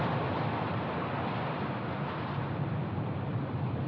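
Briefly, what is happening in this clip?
Heavy ocean surf.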